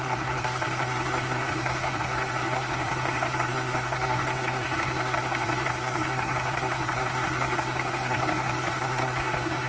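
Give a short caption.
Wolf 300 bar high-pressure air compressor running steadily as it fills an air rifle towards 290 bar, over the steady hum of its cooling fan.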